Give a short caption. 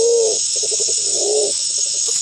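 Fruit dove (walik) cooing over and over.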